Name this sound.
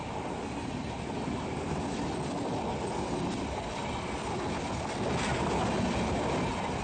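train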